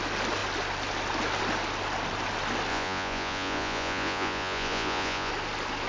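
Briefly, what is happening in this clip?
Small waves lapping and washing on a stony lakeshore, a steady rushing wash.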